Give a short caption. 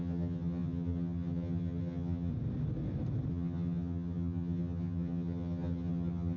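Steady cabin noise of an Embraer E190 airliner on approach: the even roar of its two CF34 turbofan engines and the airflow over the fuselage, with a low steady hum.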